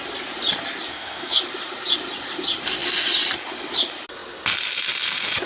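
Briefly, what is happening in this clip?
Stick (MMA) arc welding on a steel LPG tank: the electrode arc crackles and hisses in three short runs.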